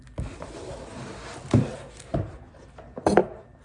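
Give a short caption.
A cardboard record box set with a magnetic-closing lid being handled and opened: several sharp knocks and bumps.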